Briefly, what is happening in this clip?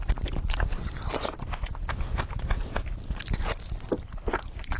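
Close-miked eating with the hands: wet chewing and lip-smacking clicks from mouthfuls of curry-soaked rice and mutton, with squelching as fingers work the rice on the table.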